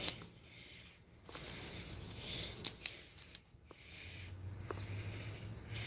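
Oregano stems and leaves rustling as they are handled and cut, with a few brief clicks from the scissors snipping.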